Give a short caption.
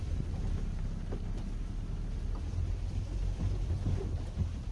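Vehicle driving along a rutted dirt track: a steady low engine and road rumble with scattered knocks as it jolts over the ruts, and wind buffeting the microphone.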